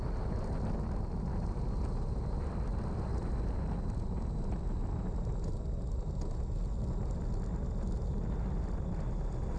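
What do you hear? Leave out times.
Wind rushing over the microphone of a bicycle-mounted camera on a fast downhill run: a loud, steady low rumble.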